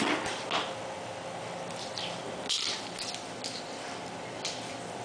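Yorkshire terrier puppy scrambling and playing with toys on a tile floor: scattered scuffs and clicks of claws and toys, the loudest a short sharp scrape a little after two and a half seconds in.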